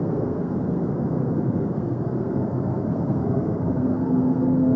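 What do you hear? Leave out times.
A steady low droning rumble.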